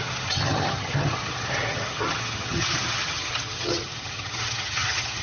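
Onion tempering sizzling in a hot pan while it is stirred, with a few short scrapes of the spoon against the pan.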